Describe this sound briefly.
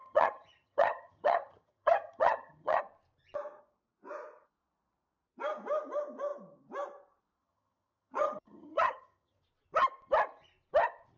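Dogs barking.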